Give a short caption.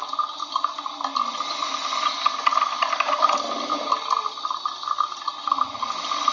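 A running coffee machine: a steady liquid hiss.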